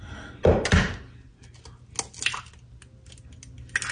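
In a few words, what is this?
egg cracking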